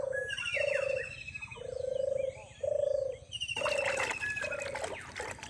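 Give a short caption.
Birds singing.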